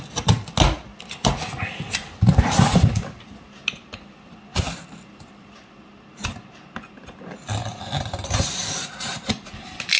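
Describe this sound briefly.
Knife cutting and scraping through the plastic shrink wrap on a cardboard box, with crinkling film and irregular clicks and knocks as the box is handled and turned over.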